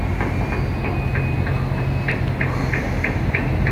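Regular ticking, about three ticks a second and getting louder a little past halfway, over a steady low hum.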